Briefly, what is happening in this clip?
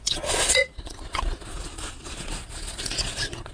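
Close-up eating sounds of a mouthful of beef tendon meatball and glass noodles being chewed: wet smacking with many short crunchy clicks.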